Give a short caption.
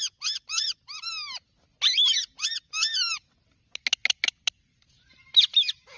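Indian ringneck parakeets squawking in clusters of short, repeated calls.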